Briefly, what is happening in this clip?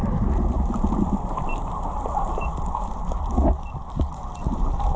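Muffled churning water with frequent splashes and knocks, picked up by a snorkeler's camera in the water. It runs steady and loud, with almost nothing in the higher pitches.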